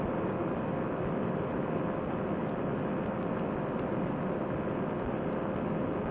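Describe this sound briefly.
Fresh Breeze Monster paramotor engine and propeller running steadily under climb power in flight. A steady hum sits over an even wash of engine and air noise, with no change in pitch.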